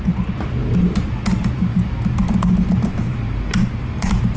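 Typing on a computer keyboard: scattered, irregular keystroke clicks.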